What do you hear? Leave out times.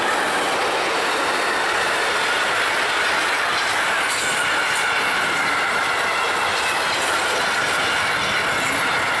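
Freight wagons of a long intermodal train, loaded with containers and tank containers, rolling past.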